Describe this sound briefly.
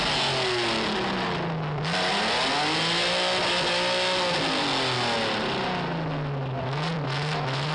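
A drift car's engine held at high revs and swinging up and down in pitch as the car spins donuts, over the rushing screech of its spinning rear tyres.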